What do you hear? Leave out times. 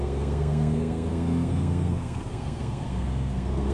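Straight-piped Peterbilt 389 semi's diesel engine heard from inside the cab.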